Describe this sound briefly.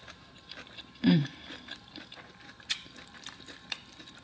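Close-miked chewing of a mouthful of green beans, with small wet mouth clicks and occasional sharp taps of a fork on the plate.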